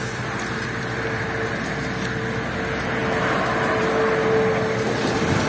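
Steady mechanical hum of an engine running, with a thin steady whine over it; it grows slowly louder.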